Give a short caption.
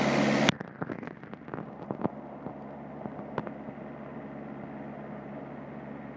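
Green Machine 636 compact street sweeper running loud and steady while its hopper is raised for emptying.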